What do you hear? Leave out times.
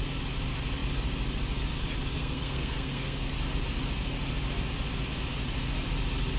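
Light helicopter in level cruise heard from inside the cabin: the engine and main rotor make a loud, steady hum with a rushing noise over it, even throughout.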